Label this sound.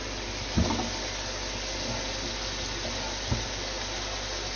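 frying pan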